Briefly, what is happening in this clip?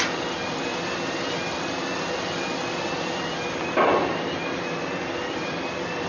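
Steady machinery hum of a large car ferry, heard from its open upper deck, holding several steady tones.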